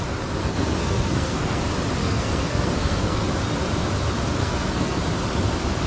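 Steady rush of flowing water, an even noise with no distinct strokes.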